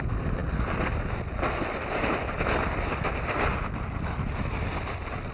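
Wind buffeting the microphone outdoors: a gusty low rumble, with a few brief hissing swishes in the middle.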